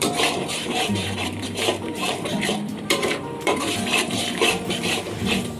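A spatula stirring and scraping thick masala paste around a metal kadai, in repeated scraping strokes about two a second.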